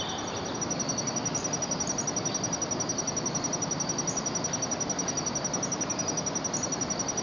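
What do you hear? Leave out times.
Insects trilling: a steady, fast, high pulsing with a wavering band just below it, and short high chirps dotted above.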